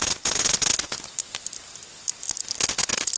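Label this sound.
drill bit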